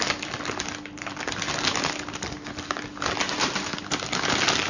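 Clear plastic bags holding model-kit parts on sprues crinkling irregularly as they are handled and turned over in the hands.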